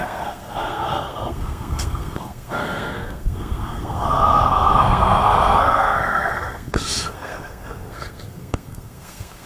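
Breathing close to a microphone, with a long, louder exhale about four seconds in and a few sharp mouth clicks near the end.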